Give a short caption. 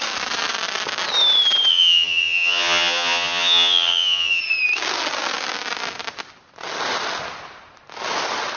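Fireworks going off in quick succession.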